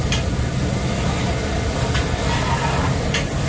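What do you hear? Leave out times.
Steady background noise with a low rumble and a few faint clicks.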